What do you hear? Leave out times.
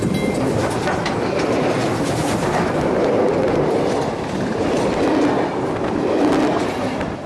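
Level crossing bells ringing with even, repeated strikes.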